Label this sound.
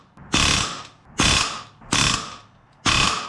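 rivet gun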